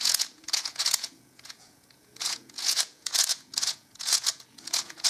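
Layers of a plastic 5x5 puzzle cube being turned by hand in quick succession, each turn a short plastic click-and-rasp. The turns come several a second, with a pause of about a second around a second in.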